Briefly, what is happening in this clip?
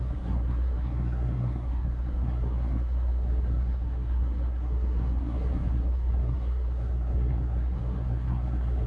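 Spits barge's diesel engine running steadily under way, a constant low drone heard inside the wheelhouse while it drives the laden ship upstream.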